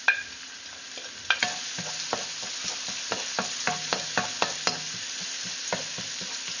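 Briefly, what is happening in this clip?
Minced shallots and scallion whites sizzling in hot oil in a nonstick wok as they are fried until fragrant.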